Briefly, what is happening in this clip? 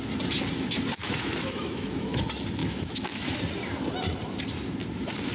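Badminton rally: sharp, repeated clicks of the shuttlecock being struck by rackets, over steady arena crowd noise.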